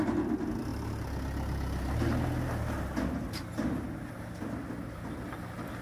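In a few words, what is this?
truck engine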